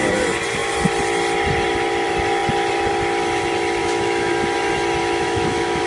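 Small portable electric air compressor running steadily: a constant motor hum with a hiss over it.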